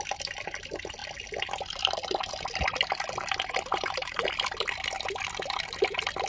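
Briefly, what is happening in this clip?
Steady trickling, flowing water, a nature-sound water track.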